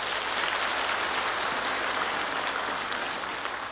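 A large audience applauding, a steady clatter of many hands clapping that eases off slightly near the end.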